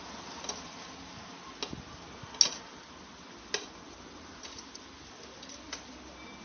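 Steady background hiss with a few scattered sharp clicks and ticks, the loudest a little over halfway through.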